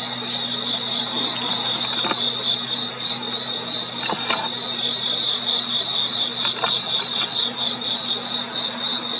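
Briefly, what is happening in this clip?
Crickets chirping in a steady, pulsing chorus.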